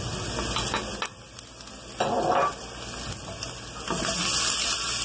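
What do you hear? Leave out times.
Minced garlic frying in hot oil in a pressure cooker pot, stirred with a wooden spoon that knocks and scrapes against the pot.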